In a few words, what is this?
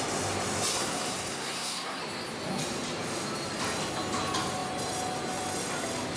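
factory machinery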